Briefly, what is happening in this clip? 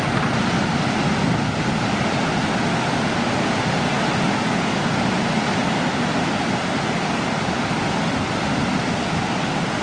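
Steady roar of ocean surf breaking.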